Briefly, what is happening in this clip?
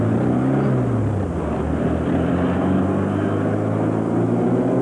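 Car engine heard from inside the car while driving in town, its pitch rising and falling several times as it accelerates, eases off and changes gear, over steady road noise.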